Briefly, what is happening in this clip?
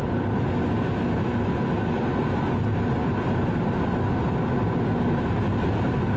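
Steady car cabin noise while cruising at highway speed: engine and tyre-on-road noise heard from inside the car, whose engine has freshly changed Total Quartz oil.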